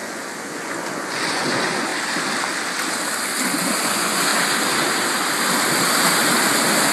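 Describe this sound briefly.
Small sea waves breaking and washing up a sandy beach, the surf rising and falling in slow surges.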